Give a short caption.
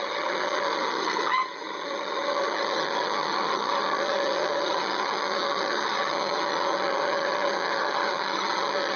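Corded electric leaf blower running steadily with a constant whine, while a dog barks at it in short, sharp barks.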